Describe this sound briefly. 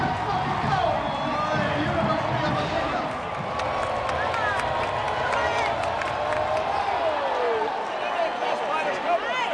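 Football stadium crowd cheering and shouting after a touchdown, with nearby fans' voices and whoops over the roar of the stands.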